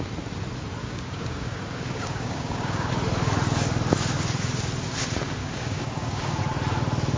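Steady low outdoor rumble with a hiss over it, growing a little louder about two and a half seconds in, with a few short hissing sounds and a single click partway through.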